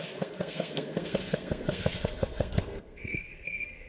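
Quick footsteps and rustling through forest-floor moss and undergrowth close by, with heavier thumps near the end, stopping after about three seconds. Then a steady high chirp repeats about twice a second.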